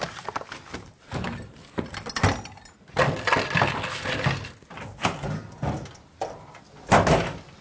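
Things on a cluttered shelf clattering, knocking and thumping as they are rummaged through and shoved about in a hurry, with irregular knocks and a loud thump near the end.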